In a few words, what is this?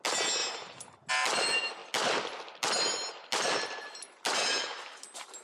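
handgun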